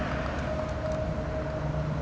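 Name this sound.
motor drone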